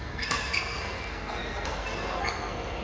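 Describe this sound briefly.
Badminton rally.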